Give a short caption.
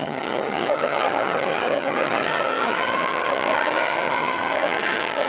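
A pack of Carcross buggies racing on dirt, their high-revving motorcycle engines overlapping and rising and falling in pitch as the drivers accelerate and change gear.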